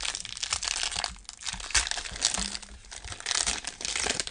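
Foil wrapper of a Topps baseball card pack crinkling and tearing as it is ripped open by hand, a quick run of crisp crackles.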